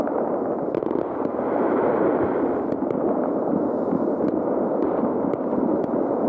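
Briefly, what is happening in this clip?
Many fireworks and firecrackers going off at once: a continuous din of crackling and popping with frequent sharper bangs throughout.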